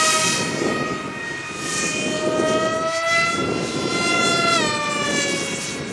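Twin electric motors and propellers of a foamboard RC plane whining in flight, the pitch climbing slightly and then dropping sharply about four and a half seconds in, over a steady rushing noise.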